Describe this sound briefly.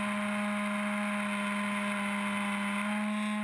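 ASP 61 two-stroke glow engine of an RC plane running at high revs in flight, heard from right behind it on the plane's nose.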